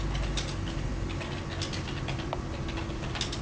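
Irregular clicking of keys being typed on a computer keyboard, over a faint steady hum.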